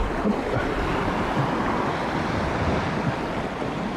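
Sea washing against a rocky shore: a steady rush of surf, with some wind on the microphone.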